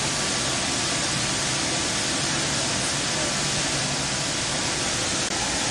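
Sound Transit Central Link light rail car running at speed, heard from inside the car: a steady, even rumble and hiss of wheels on rail, with a low hum and a faint steady tone.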